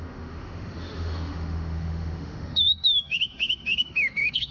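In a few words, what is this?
thrush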